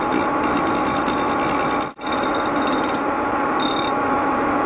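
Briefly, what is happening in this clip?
Metal lathe machining a steel workpiece: a spinning disc-shaped cutter cutting slots into it.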